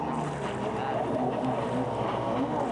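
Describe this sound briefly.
Two-stroke jet ski engines running, their whine rising and falling in pitch with the throttle.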